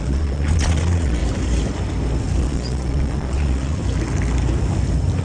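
Wind on the microphone aboard a boat at sea: a steady low rumble with a faint click about half a second in.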